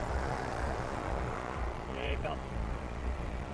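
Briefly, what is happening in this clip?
Traffic on a busy multi-lane boulevard.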